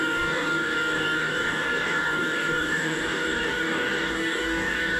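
Electric stand mixer motor running steadily, a constant hum with a high whine.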